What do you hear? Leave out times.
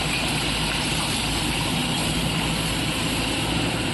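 SANY SY225 hydraulic excavator's diesel engine running steadily under load, with rock scraping and clattering as it works.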